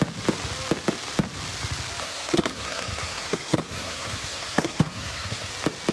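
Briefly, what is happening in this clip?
Aerial fireworks in a rapid barrage.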